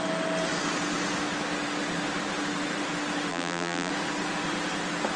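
Hydraulic guillotine running idle, its motor and hydraulic pump giving a steady hum with one constant tone. A brief higher tone sounds in the first second, and a light click comes near the end.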